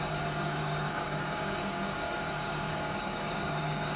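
Metal lathe turning a metal workpiece, the cutting tool peeling off long chips: a steady low hum from the machine with an even hiss of the cut over it.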